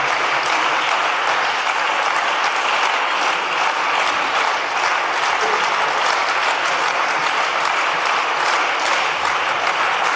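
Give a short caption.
Sustained applause from a large audience in a big hall, a steady dense clapping that holds at an even level.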